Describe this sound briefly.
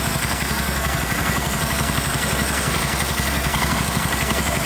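Royal Enfield Himalayan's single-cylinder engine idling steadily, with the hiss of an aerosol chain cleaner being sprayed onto the drive chain and sprockets.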